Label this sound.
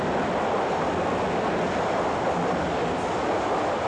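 subway train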